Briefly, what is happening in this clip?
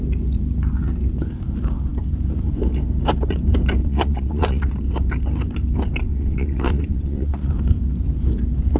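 A person chewing and biting food close to the microphone, with many small sharp mouth clicks over a steady low hum.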